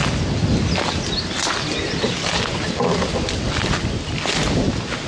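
Footsteps on dry leaf litter and twigs, a string of irregular steps with sharp snaps.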